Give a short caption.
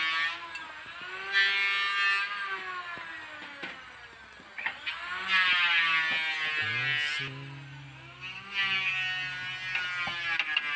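Homemade table circular saw cutting jackfruit wood.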